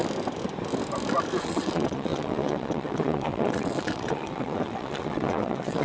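Wind buffeting the microphone out on open water, a steady rough rushing noise.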